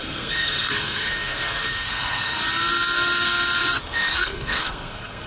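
Cordless drill-driver spinning a T20 Torx screw out of an ABS module: a steady motor whine whose pitch rises about two seconds in, stopping a little after three and a half seconds in, followed by two short bursts.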